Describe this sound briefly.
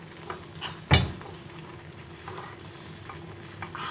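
Metal spoon stirring thick melting cheese, butter and cornmeal in a stainless steel pot, with a low sizzle as it cooks.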